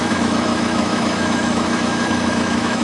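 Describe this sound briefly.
1951 Farmall Cub's four-cylinder flathead engine idling steadily.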